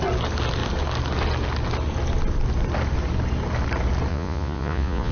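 Breaded bream frying in hot oil in a skillet on a propane camp stove: a steady sizzle with faint scattered crackles.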